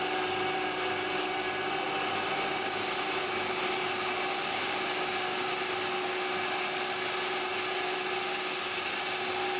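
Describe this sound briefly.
HDPE pipe extrusion line running: a steady mechanical whir from its motors and drives.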